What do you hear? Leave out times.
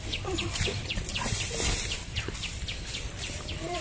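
Chickens clucking faintly, with short calls, over a rapid run of thin high chirps.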